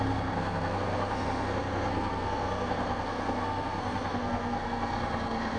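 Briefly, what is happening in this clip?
MAZ-5551 truck's diesel engine running steadily while the truck sits bogged down in a rain-soaked field, its wheels slipping.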